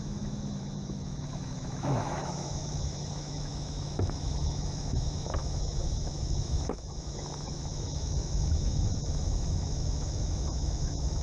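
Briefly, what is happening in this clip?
A big flathead in a landing net being lifted from the water onto a boat deck.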